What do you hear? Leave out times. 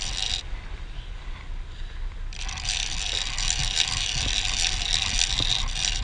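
Large big-game fishing reel being cranked in.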